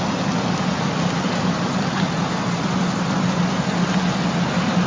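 Low, steady hum of an idling vehicle engine under faint background noise.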